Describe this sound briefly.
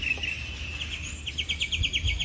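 A songbird singing.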